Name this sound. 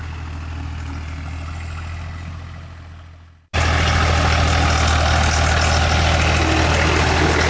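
tractor engine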